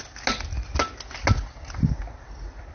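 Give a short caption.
A curved sickle blade chopping into the green husk of a tender coconut to open it for drinking: a couple of dozen sharp chops, irregularly spaced, often several in quick succession.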